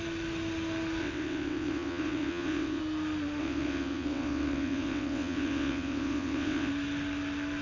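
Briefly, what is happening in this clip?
Kawasaki ZX-10RR's inline-four engine running hard on a racetrack, heard from on the bike with wind rush.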